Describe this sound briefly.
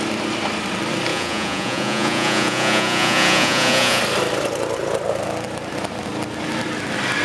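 Several quad bike (ATV) engines running as the quads ride past one after another on a dirt trail. The engine note swells and rises as each one approaches and eases off as it moves away.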